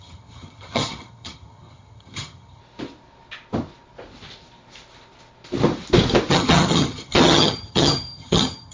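Cardboard shipping boxes being set down and handled on a tabletop: a few separate knocks, then a dense run of loud thumps and scrapes in the second half.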